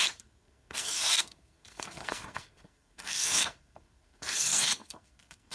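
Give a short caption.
A steel pocket-knife blade is stroked steadily across a whetstone.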